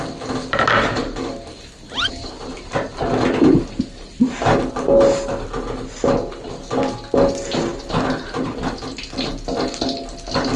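Spatula knocking and scraping in a nonstick wok as garlic fries, a string of short irregular clatters, some with a brief metallic ring.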